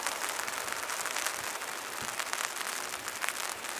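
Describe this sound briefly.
Heavy rain falling: a steady hiss thick with the ticks of individual drops.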